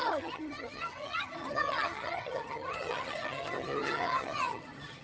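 Children playing in a playground, with high voices shouting and calling over one another.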